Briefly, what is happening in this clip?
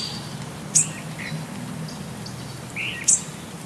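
Birdsong.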